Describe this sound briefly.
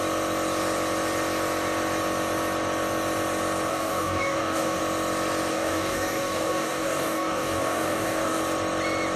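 Automatic pattern sewing machine with a laser cutting head running continuously: a steady mechanical drone made of several held tones.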